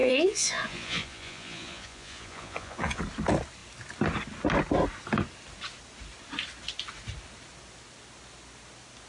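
Handling noise from soap-making work: a cluster of sharp knocks and clicks of tools against containers, thinning to a few faint ticks and stopping about seven seconds in. A brief voice is heard at the very start.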